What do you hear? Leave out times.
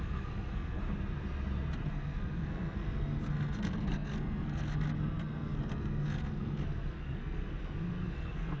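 A car's engine and tyre noise heard from inside the cabin while driving, a steady low drone whose engine note swells and eases several times as the car takes bends and climbs.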